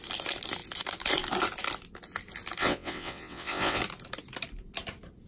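A Topps baseball card pack's wrapper being torn open and crinkled by hand, a dense run of crackling for about four seconds that dies away to a few faint ticks near the end.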